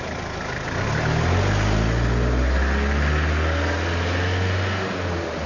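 A motor vehicle's engine passing close by: a low rumble that rises in pitch about half a second in, holds steady as the loudest sound, then fades away near the end, over street noise.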